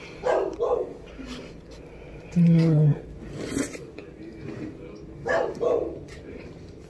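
A woman laughing briefly a few times while eating, with one short voiced sound near the middle. A single sharp click about three and a half seconds in, as a metal fork meets the mouth or plate.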